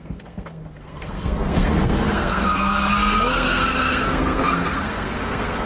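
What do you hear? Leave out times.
Tyres squealing in long, wavering slides as a 1995 Mustang GT drifts, heard from inside the cabin over its 5.0 V8 revving up and down.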